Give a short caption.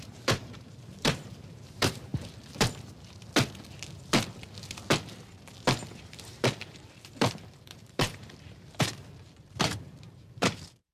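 Footsteps walking at an even pace.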